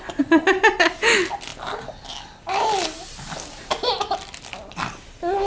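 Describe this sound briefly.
A baby laughing and babbling in short spells, with gaps between.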